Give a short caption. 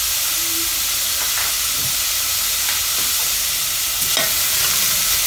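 Grated carrots sizzling in butter in a metal saucepan as a metal spoon stirs them: a steady frying hiss with a few light clinks of the spoon on the pan.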